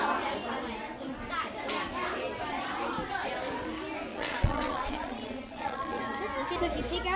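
Many children talking at once in a classroom, overlapping chatter with no single voice standing out. A single sharp thump comes about four seconds in.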